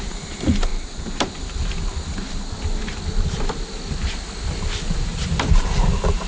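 Steady high-pitched trilling of insects in a forest, with irregular low thumps and crackles over it.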